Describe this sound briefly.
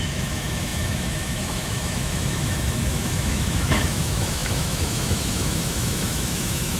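Narrow-gauge steam train running: a steady rumble from the wheels on the rails with some steam hiss.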